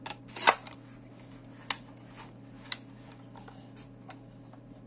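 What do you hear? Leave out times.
Mechanical clicks and light ticking from a FED-4 rangefinder camera and its Industar-61 lens being handled, with a few sharp, louder clicks scattered through, over a steady low hum.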